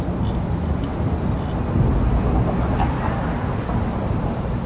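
Steady low rumble of wind and tyre noise from a bicycle riding along a paved sidewalk, with a faint short high squeak repeating about once a second.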